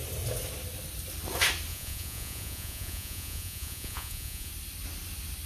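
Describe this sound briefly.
Scattered sharp metal clicks and clinks of a 13 mm wrench working the metal oil drain plug under the truck, over a steady low hum and hiss.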